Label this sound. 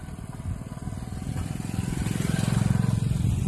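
motorcycle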